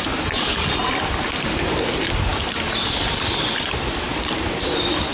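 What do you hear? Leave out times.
Mini pig's mouth working wetly at the wire mesh and metal frame of its pen, the repetitive licking at nothing that is a sign of stereotypic, abnormal behaviour in confinement.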